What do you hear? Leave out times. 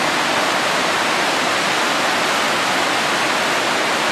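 Fast-flowing river water rushing steadily over riffles, an even, unchanging rush.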